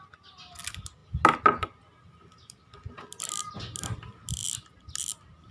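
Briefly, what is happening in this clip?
Fugu Tora 4000 spinning reel, a Shimano Stella copy, being taken apart by hand.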